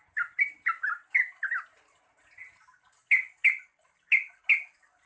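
Yellow-vented bulbul (trucukan) calling. A quick run of short chirping notes, a brief lull, then four loud, sharp notes in two pairs about a second apart, trailing off into soft chatter: a call to a rival or companion.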